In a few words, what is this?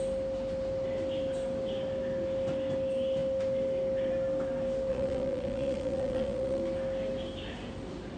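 subway train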